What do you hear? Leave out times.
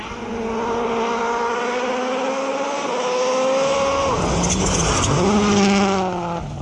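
A World Rally Car's 1.6-litre turbocharged four-cylinder engine at full stage pace on gravel.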